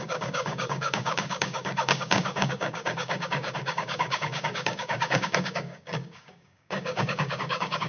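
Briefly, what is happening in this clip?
A few scattered clicks and knocks.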